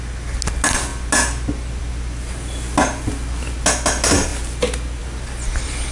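Sharp glassy clinks against a cut-crystal bowl of ice water: two close together about half a second in, one in the middle, then a quick run of three and a last fainter one.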